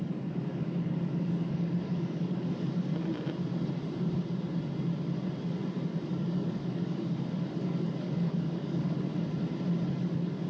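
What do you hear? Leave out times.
Steady cabin noise of a Boeing 777-200ER climbing after takeoff.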